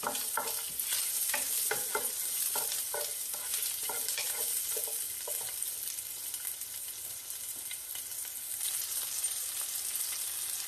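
Diced onion, garlic, cumin seeds and dried red chillies sizzling in a little hot oil in a nonstick frying pan, with a wooden spatula tapping and scraping against the pan as they are stirred for the first half. After that only the sizzle goes on, a little stronger near the end.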